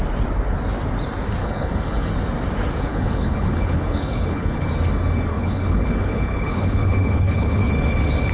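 Low rumble of a railway station with a small bird chirping about every three-quarters of a second; a steady high whine sets in about three and a half seconds in and the rumble swells as a train draws near.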